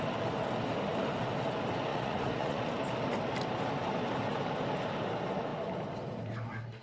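Metal lathe running with a steady mechanical noise from its headstock gearing, then winding down and going quiet about six and a half seconds in.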